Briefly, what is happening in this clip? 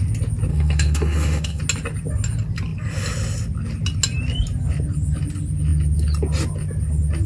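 A metal spoon clinking and scraping on a plate now and then, with chewing, over a steady low rumble.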